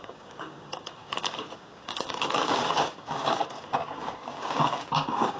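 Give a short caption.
Clear plastic bags holding the parts sprues of a 1:32 scale plastic aircraft model kit crinkling and rustling as they are handled, in irregular bursts with small sharp crackles.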